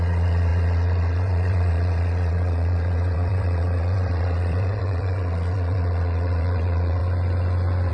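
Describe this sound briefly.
Case IH 1455 XL tractor's diesel engine running steadily under load while pulling a reversible plough and packer through the soil.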